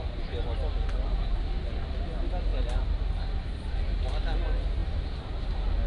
南寮漁港, Lüdao Township - In the cabin
In the cabin